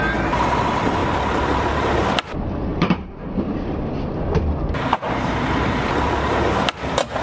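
Skateboard wheels rolling on concrete over steady street traffic, with sharp board clacks of a tail pop and landing about three seconds in and again near the end. The sound breaks off abruptly a few times.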